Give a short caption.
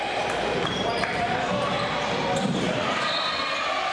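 Basketball bouncing on a hardwood gym floor during play, among the echoing voices of players and spectators in the gymnasium.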